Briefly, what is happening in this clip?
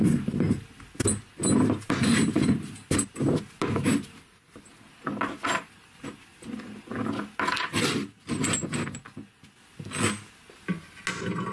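Irregular knocks and rubs as a steel pipe section is handled on a wooden bench.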